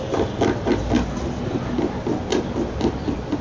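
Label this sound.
fingernail scratching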